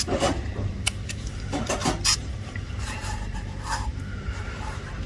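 Low steady background hum with a few faint clicks and short rubbing noises from fine dissecting instruments being handled.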